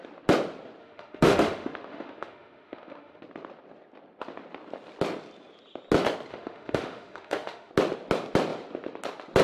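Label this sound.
fireworks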